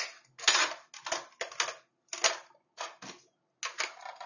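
Irregular string of sharp clicks and clacks as the parts of a homemade airsoft bolt-action rifle are handled and fitted together by hand, with the side locking plate being closed onto the receiver.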